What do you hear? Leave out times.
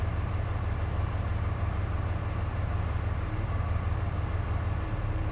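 Diesel truck engine idling steadily, a low, even rumble heard from inside the cab.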